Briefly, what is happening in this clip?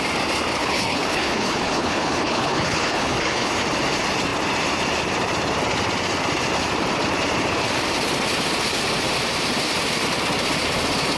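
UH-1Y Venom helicopter running on the ground, its turbine and rotor noise a steady, dense rush that doesn't change.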